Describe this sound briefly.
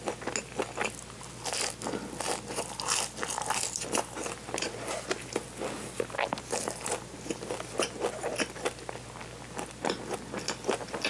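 Close-miked biting and chewing of a flaky, laminated chocolate pastry ring. Irregular crisp crunches and crackles of the layers come one after another, with softer mouth sounds between.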